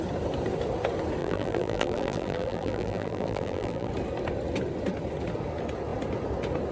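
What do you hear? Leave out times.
Ride-on miniature train of flatcars with steel wheels rolling past on steel track.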